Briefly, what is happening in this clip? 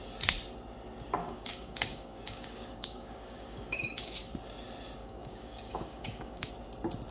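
Shell of a roasted chestnut cracking and crackling as it is peeled by hand: irregular sharp snaps and crunches, with bits of shell clicking onto a plate.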